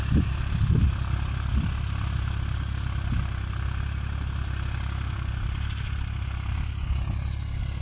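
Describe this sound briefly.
Tractor engine running steadily while ploughing, heard at some distance and slowly getting quieter.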